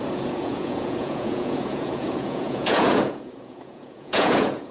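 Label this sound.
pistol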